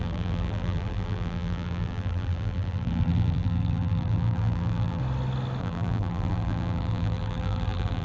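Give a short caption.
Heavy diesel tractor-trailer engines running under load through a mountain curve.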